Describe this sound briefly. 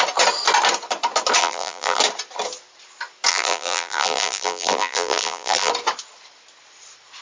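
Aluminium sheet panel being worked into place in a car chassis, with irregular metallic clinks and rattles from the sheet and from small metal fasteners handled in the hand. There are short quiet pauses between the clusters.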